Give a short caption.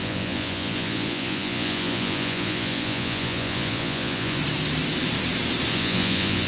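City street ambience.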